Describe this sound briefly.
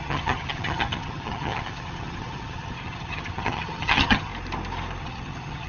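JCB backhoe loader's diesel engine running steadily while its backhoe digs out bushes, with irregular sharp clanks and knocks from the bucket and arm linkage.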